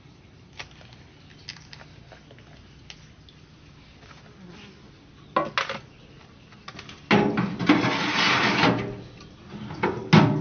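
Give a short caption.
Kitchen handling sounds: scattered clinks and knocks of cookware and a knife on a wooden board.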